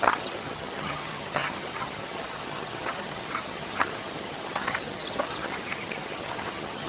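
Outdoor background: a steady hiss with scattered short clicks and a few quick, high chirps.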